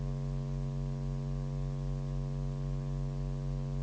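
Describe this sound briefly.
Steady electrical mains hum and buzz on the commentary audio feed, one unchanging tone with many overtones.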